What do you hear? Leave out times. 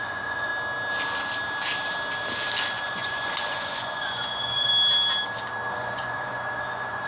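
Sky-Watcher EQ6-R Pro equatorial mount's motors slewing the telescope: a steady high-pitched hum.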